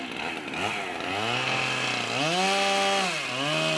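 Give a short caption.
Two-stroke chainsaw cutting into a block of wood for carving, its engine pitch repeatedly dropping as the chain bites and rising again as it frees.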